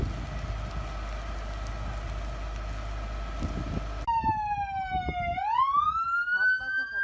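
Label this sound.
siren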